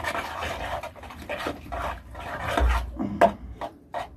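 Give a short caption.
Utensils clinking and knocking against dishes and pots.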